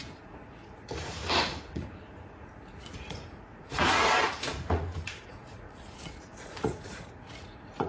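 Roasted potatoes served onto a china plate with a metal spoon and a wooden spatula: spoon and spatula clinking and knocking against the plate, the sharpest knock about a second in, with a short scraping rustle about three and a half seconds in as potatoes are slid off.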